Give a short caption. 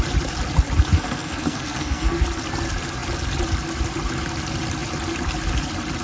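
Steady rushing noise of running water, with irregular low thumps and bumps through it.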